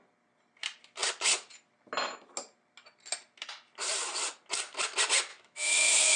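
Clicks and clatter as steel all-thread rod is handled and chucked into a DeWalt cordless drill, then, near the end, the drill runs steadily, spinning the rod to thread a 5/16-18 hex lock nut along it.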